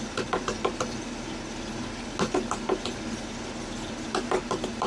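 Computer keyboard typing: short runs of sharp key clicks, three runs a second or two apart, the last run the longest.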